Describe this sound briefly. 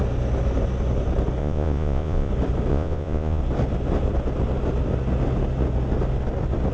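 2014 BMW R1200RT's boxer-twin engine pulling through the gears.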